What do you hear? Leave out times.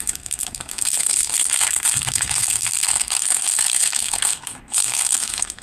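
Plastic lollipop wrappers crinkling and tearing as they are pulled off by hand. First comes a Chupa Chups wrapper.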